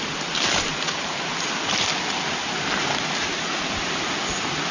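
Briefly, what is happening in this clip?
Steady rush of a forest stream.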